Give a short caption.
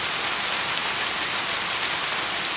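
Heavy rain falling steadily, an even dense hiss of drops.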